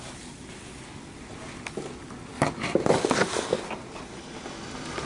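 Horizontal window blinds clattering as they are pulled out of the way, a burst of rattling slats about two and a half seconds in after a couple of single clicks. Hurricane wind and rain outside rise toward the end.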